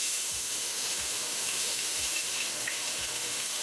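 Ribeye steak searing in a hot pan of coconut oil: a loud, steady sizzling hiss.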